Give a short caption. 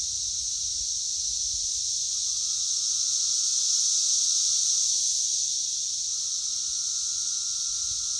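Chorus of 17-year periodical cicadas: a loud, steady, high-pitched whine from a great many insects.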